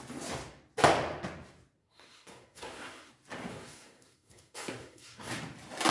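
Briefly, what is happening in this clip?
Cardboard packaging being slit open with a utility knife and pulled apart.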